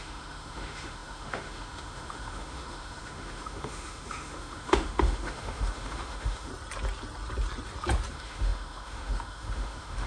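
A pot of stew simmering faintly, then chopped onions tipped in and stirred with a wooden spoon from about four and a half seconds in, with a couple of sharp knocks and soft repeated thuds of the spoon working through the pot.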